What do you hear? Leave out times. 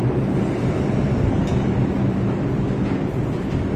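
Kawasaki R142A subway train running out along the rails into the tunnel: a steady rumble of steel wheels and running gear with a low hum.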